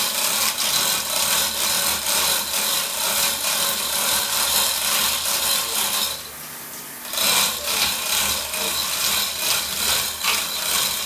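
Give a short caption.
Manual chain hoist worked by hand, its chain rattling and clicking rapidly through the block as it lowers an engine.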